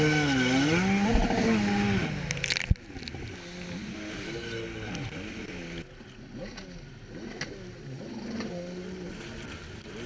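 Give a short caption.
Personal watercraft engine revving up and down as it rides over waves, with water spray.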